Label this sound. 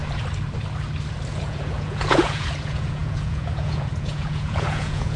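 water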